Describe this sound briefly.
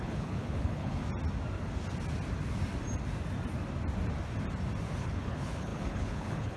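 Freight train rolling past: a steady low rumble with no let-up.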